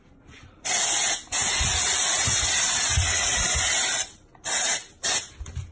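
Aerosol insect-spray can hissing as it sprays at a cockroach: one long continuous spray of about three and a half seconds, then several short bursts near the end.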